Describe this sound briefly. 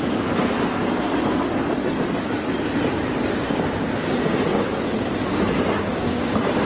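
Double-stack container freight cars rolling past at track speed: a steady rumble of steel wheels on rail with a continual clickety-clack of wheel clicks.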